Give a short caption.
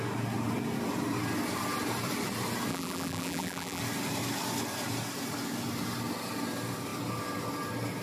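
Cast stretch film production line running: steady machinery noise from its motors and rollers, with a thin high whine held over it.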